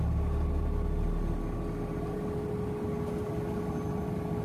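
Kobelco 250-ton crawler crane's diesel engine running steadily while it holds and swings a suspended 21-ton steel side form. A deep rumble eases a little about a second in, and a steady whine sets in just after the start.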